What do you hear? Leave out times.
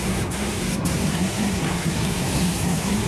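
Hose-fed compressed-air paint spray gun hissing steadily as it sprays paint onto a car body.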